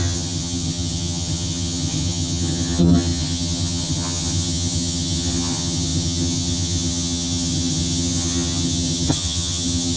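Steady high-pitched buzz of insects. About three seconds in, a short falling vocal sound is the loudest thing. Near the end the buzz drops out abruptly.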